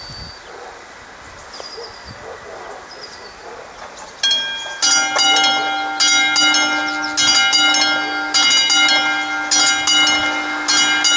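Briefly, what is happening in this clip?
Classic electric bell of a Czech VÚD level-crossing warning signal.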